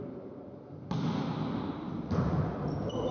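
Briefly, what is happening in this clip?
Indoor volleyball in an echoing gym.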